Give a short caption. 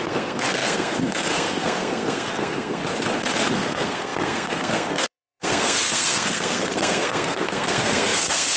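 Fireworks.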